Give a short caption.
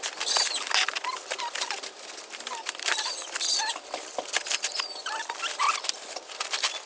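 Dry sticks and twigs being stuffed into woven plastic sacks: constant rustling and scraping with frequent sharp snaps and cracks, and short high-pitched chirps scattered throughout.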